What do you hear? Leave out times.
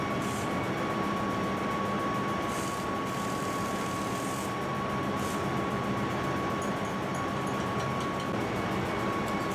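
Ship's engine-room machinery running steadily: a loud, even din with a constant high whine and a low hum.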